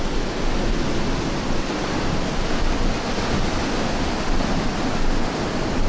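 Steady rushing noise of wind buffeting the microphone, mixed with the surf of waves breaking on the shore.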